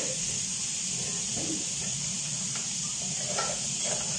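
Chicken skewers sizzling on a hot flat griddle: a steady hiss of searing meat.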